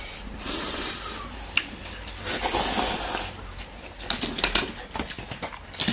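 Person slurping ramen noodles and broth: two long, noisy slurps in the first half, then small scattered clicks.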